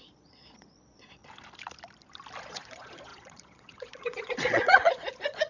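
Pool water splashing and trickling as a baby opossum swims and a person moves through the water, with an excited voice rising over it from a little past halfway, loudest near the end.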